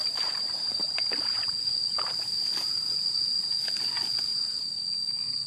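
An insect's continuous high-pitched drone held on one steady pitch, with scattered light rustles in the first half.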